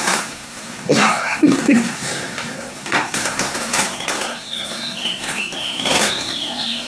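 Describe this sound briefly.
A small caged finch flutters its wings.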